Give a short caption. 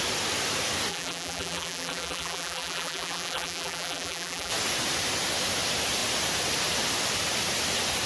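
Creek water rushing over rock ledges and small cascades.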